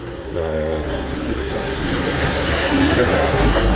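A motor vehicle on a nearby road, its engine and tyre noise growing steadily louder as it approaches, with a deepening low rumble near the end.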